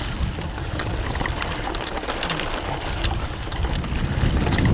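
Mountain bike rolling along a dirt singletrack: wind rumble on the camera microphone, with scattered clicks and rattles from the bike over the rough ground. The rumble grows louder about four and a half seconds in.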